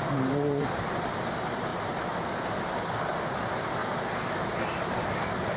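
Heavy rain pouring down, a steady even hiss throughout. About half a second in there is a brief hum from a man's voice.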